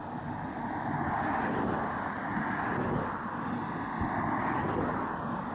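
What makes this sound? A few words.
car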